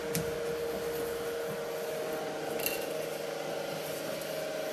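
Hand tap in a T-handle tap wrench cutting a thread into an aluminium block: quiet scraping with a couple of sharp clicks near the start and another about two and a half seconds in, over a steady hum.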